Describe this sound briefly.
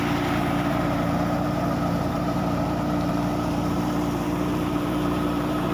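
Wheat thresher driven by a Massey Ferguson 260 tractor, running steadily: a diesel engine drone mixed with the whirr of the thresher's belts and drum.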